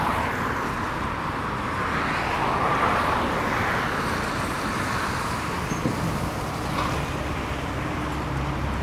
The Drive Moor Place Woodlands Oaklands Avenue Oaklands Grandstand Road Town Moor
By the gate
that sounds the runners passing by
In a puddle
grey leaves slowly turning to soil
A gull performs its rain dance
tricking worms to the surface
Traffic